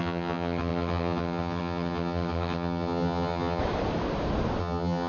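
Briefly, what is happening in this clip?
Rough sea surf breaking steadily on a sandy beach, the waves running high, with a few brief gusts of wind rumbling on the microphone.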